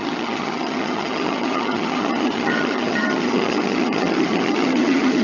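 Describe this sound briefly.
Yellow self-propelled overhead-line maintenance rail vehicle running slowly along a station track toward the listener, its engine and wheels making a steady rumble that grows louder as it nears.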